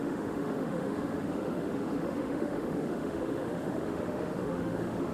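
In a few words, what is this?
ambience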